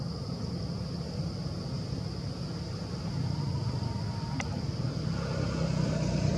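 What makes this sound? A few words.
ambience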